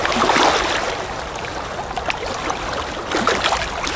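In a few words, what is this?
water lapping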